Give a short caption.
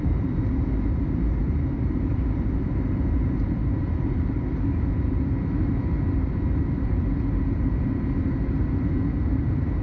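Airbus A320neo cabin noise in flight, heard from a window seat over the wing: a steady drone of the turbofan engine and rushing air, with a steady whine on top.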